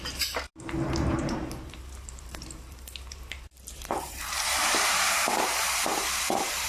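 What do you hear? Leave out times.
Dried red chillies and curry leaves sizzling and crackling in hot oil in a small aluminium kadai.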